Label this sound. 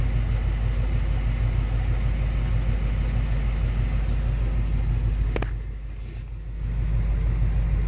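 car engine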